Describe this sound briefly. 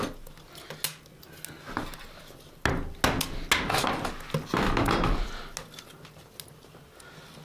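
Scattered knocks and clinks of split firewood and kindling being put into a steel wood stove, with a few stretches of rustling.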